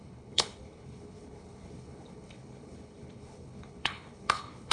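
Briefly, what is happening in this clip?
A few short, sharp clicks and pops from white slime being handled on a countertop.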